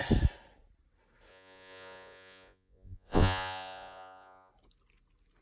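A man breathing in and then letting out a sigh about halfway through, the sigh starting strong and fading over about a second.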